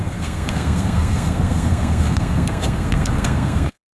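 A soccer ball kicked on grass: a sharp thud right at the start and another about two and a half seconds in, over a steady low outdoor rumble. The sound cuts off abruptly just before the end.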